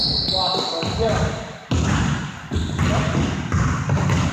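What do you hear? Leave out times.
Basketball dribbling and bouncing on a hardwood gym floor, sharp repeated bounces echoing in the hall, mixed with short high sneaker squeaks from players moving on the court.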